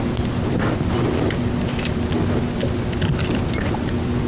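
A few light, scattered clicks and taps of small metal parts being handled and set in place on an air rifle's action.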